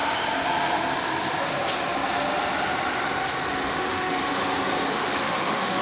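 Bombardier Innovia ART 200 light-metro train running at reduced speed, heard from inside the passenger car: a steady rumble with a faint whine and a few light clicks.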